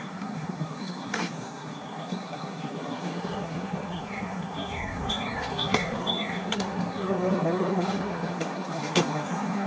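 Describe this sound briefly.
A songbird chirping in repeated runs of three or four short falling notes, over scattered knocks and rattles of parts as a new A/C condenser is worked into a car's front end.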